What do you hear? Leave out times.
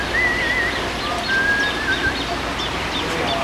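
A bird calling with a few short whistled, warbling phrases over a steady low hum.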